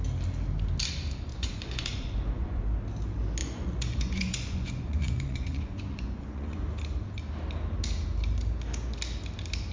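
Metal rope-access hardware clicking and clinking in irregular clusters as a backup device is fitted onto the rope and carabiners are handled, over a steady low hum.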